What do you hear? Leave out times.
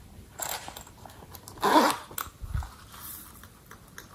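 Hands handling small toys and clay close to the microphone: irregular crackling, snapping and tearing noises, in clusters with short quiet gaps.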